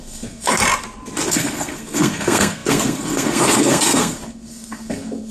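Handling noise from the thick chenille yarn hat being moved and picked up on the table: a series of irregular rustles and soft bumps, the loudest about three and a half seconds in.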